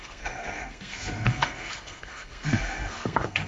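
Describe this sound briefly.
Paper towels rustling and crinkling as hands press and rub them over freshly cut raw potato chips on a wooden chopping board to blot off the water, with a few soft low thumps.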